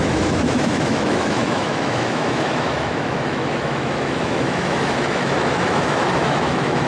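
Amtrak stainless-steel bilevel passenger cars rolling past close by: a steady rushing of wheels on rail and moving air over a low rumble, easing slightly midway and swelling again near the end.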